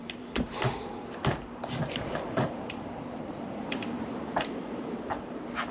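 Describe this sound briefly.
Skateboard on a miniramp: a string of irregular knocks and clacks from the board striking the ramp and coping, over the steady noise of wheels rolling.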